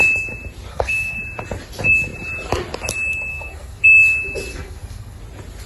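BlitzHome countertop dishwasher's control panel beeping: five short beeps of one steady high pitch, about one a second, with a few faint clicks between, stopping about five seconds in.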